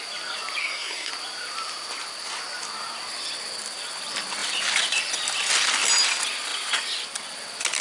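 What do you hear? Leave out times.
Garden ambience: a steady high-pitched insect drone, like crickets, with faint bird chirps.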